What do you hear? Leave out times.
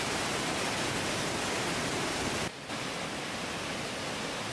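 Floodwater pouring down a stone stepped reservoir overflow in spate, a loud steady rush of white water.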